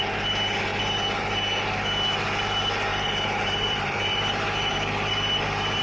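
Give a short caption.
Dongyang T553 tractor's diesel engine running steadily while pulling a moldboard plow through a wet rice paddy. The engine is not labouring, since the plow is well set. A fast, high-pitched beeping repeats over the engine.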